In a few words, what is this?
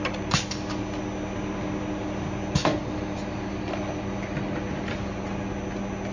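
filling machine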